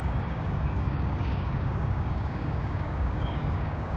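Gusty wind rumbling on the microphone, with a steady hiss of wind over the lake behind it.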